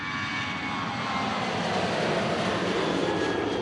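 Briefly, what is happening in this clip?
Boeing 737-700's twin CFM56-7B turbofan engines at takeoff thrust.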